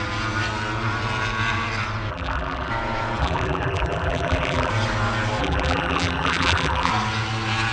Silverstone Circuit, Towcester, UK - British Motorcycle Grand Prix 2017 ... moto grand prix ...
moto grand prix ... qualifying one ... Becketts corner ... open lavaliers clipped to chair seat ...
26 August 2017, 14:10